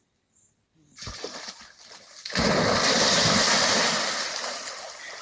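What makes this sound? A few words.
water splash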